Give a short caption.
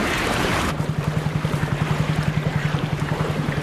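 Sea water splashing and churning.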